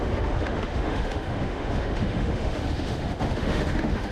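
Enduro motorcycle being ridden off-road, heard from an onboard camera: a steady rush of wind on the microphone over the running engine, with a few light knocks.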